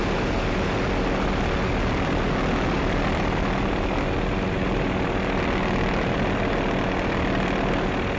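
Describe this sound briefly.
MD-530F light helicopter flying low, its turbine engine and rotor making a steady, loud noise.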